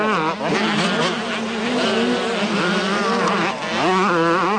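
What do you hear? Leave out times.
125cc two-stroke motocross motorcycle engines revving hard. Their pitch climbs and drops again and again as the throttle is worked through the corners, over a steady drone from other engines.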